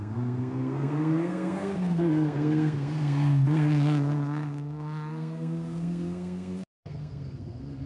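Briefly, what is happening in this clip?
A race car engine repeatedly revving up and falling back as the car accelerates and brakes through the slalom course.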